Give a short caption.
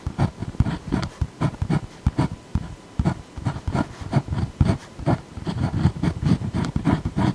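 Ballpoint pen writing on notebook paper in quick short strokes.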